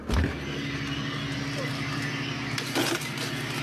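A dull thump just after the start, then a steady low mechanical hum, with a couple of sharp clicks about three seconds in.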